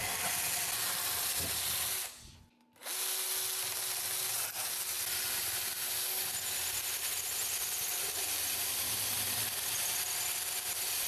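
Cordless drill boring through the metal cylinder wall of a refrigeration compressor. It runs steadily, stops briefly about two and a half seconds in, then runs again for about eight seconds before stopping near the end.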